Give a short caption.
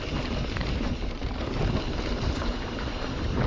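Wind rushing over the microphone of a mountain biker riding a trail, with tyre noise and short knocks and rattles as the bike goes over bumps.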